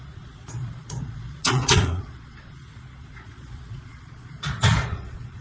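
Stainless-steel wire basket of a pull-out kitchen trolley being pulled off its drawer-slide runners: a few sharp metallic clicks and clanks, the loudest pair about two seconds in and another near five seconds.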